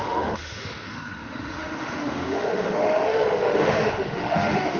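Diesel engine of a loaded light truck labouring through deep mud, building up over the first couple of seconds and then holding strong. In the first half-second, before a cut, a wheel loader's engine sounds with a rising whine.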